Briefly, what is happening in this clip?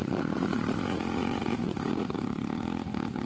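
Dirt bike engines revving up and down again and again as the bikes work up a muddy trail.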